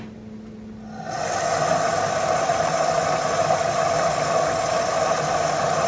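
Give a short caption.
LG TurboWash front-loading washing machine filling: a sharp click.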